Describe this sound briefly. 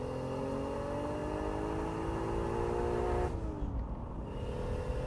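Car engine accelerating, its pitch climbing steadily.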